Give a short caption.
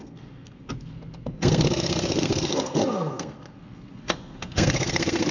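Pneumatic impact wrench hammering wheel lug nuts loose.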